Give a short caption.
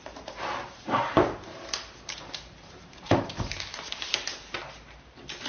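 Unboxing a MacBook Air: handling of its cardboard box, with knocks on a wooden table.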